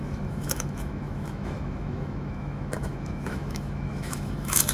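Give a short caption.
Close-up eating sounds of a person chewing rice by hand.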